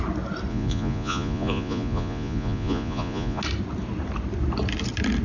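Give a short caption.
Close-miked crunching and chewing of crispy fried vegetable pakoras (gram-flour fritters), with irregular sharp crunches between stretches of softer chewing.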